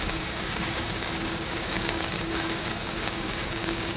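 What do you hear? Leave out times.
Brothers Pyrotechnics large golden sparkler burning with a continuous, even fizzing hiss.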